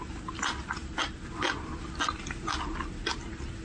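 A mouthful of sea grapes being chewed. The small seaweed beads crunch in sharp pops about twice a second.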